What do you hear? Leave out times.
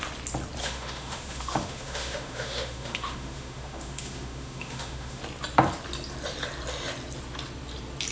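Close-miked eating sounds: a person chewing and making small wet mouth clicks while fingers pick at fried milkfish and rice.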